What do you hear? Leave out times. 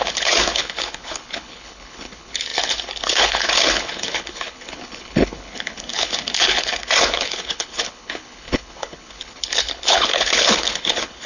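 Trading-card packs in crinkly wrappers being torn open one after another.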